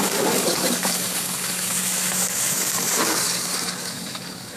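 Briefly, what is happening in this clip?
Mountain bikes rolling through dry fallen leaves, tyres crackling in the leaf litter with the buzzing tick of a coasting freewheel hub and a few sharp clicks.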